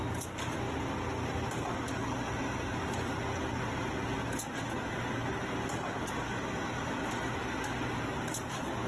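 Voortman V500 CNC hydraulic punch and shear system running: a steady hum with sharp metallic clanks that come in pairs about a second apart, repeating about every four seconds as the machine cycles.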